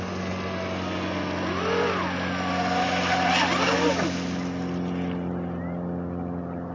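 Twin LMT 3060/5 brushless motors of an RC racing catamaran whining as the boat runs fast across the water, the pitch rising and falling twice with the throttle. About five seconds in, the high hiss drops away as the boat comes off the throttle and slows.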